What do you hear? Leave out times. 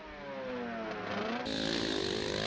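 Motocross bike engine heard on board while riding a dirt track: it revs up and drops back again and again as the rider works the throttle and gears, with wind rushing over the microphone and occasional rattles and knocks.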